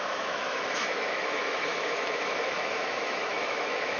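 Electric radiator cooling fan of a VAZ 2110 running steadily, a whooshing hum, with one light click about a second in.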